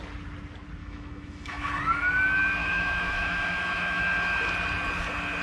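A small motor whine starts about one and a half seconds in, rises in pitch quickly, then holds steady for about four seconds and cuts off sharply.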